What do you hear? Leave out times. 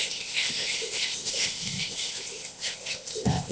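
Rustling and light clicking of Beyblade spinning-top parts and their plastic packaging being handled, over a steady hiss.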